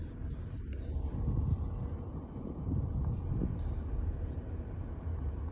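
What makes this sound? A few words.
car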